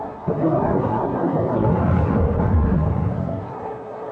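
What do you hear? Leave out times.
A steady rushing noise with a faint high hum.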